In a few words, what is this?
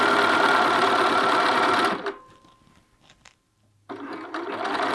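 sewing machine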